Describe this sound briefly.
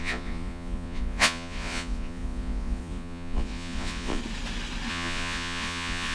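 Ammonium dichromate volcano burning.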